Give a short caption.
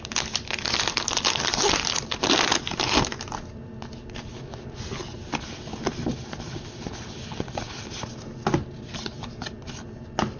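Baseball card pack wrappers being torn open and crumpled, in two spells of dense crackling, with quieter card handling between them.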